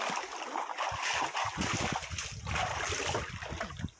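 Splashing and sloshing in shallow water and mud, with irregular low thuds, as people step from a canoe and wade onto the mangrove mud.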